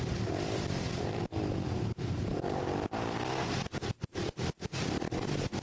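ATV engine revving up and down as the quad drives through shallow river water, with the sound briefly cutting out several times about three and a half to four and a half seconds in.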